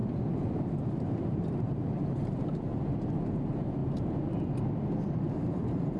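Steady low roar of an airliner cabin in flight, the engine and airflow noise heard from a passenger seat, with a few faint ticks over it.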